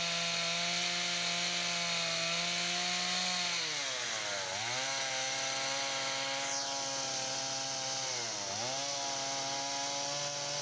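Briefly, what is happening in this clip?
Two-stroke chainsaw running at high revs, its chain skimming the wood of a mortar spinning on a lathe.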